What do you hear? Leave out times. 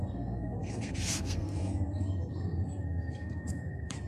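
Small birds chirping in short, scattered calls over a low steady hum and a thin high whine.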